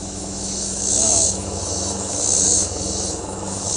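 A chorus of insects buzzing high-pitched in swelling waves about once a second, over the low steady drone of a helicopter flying over.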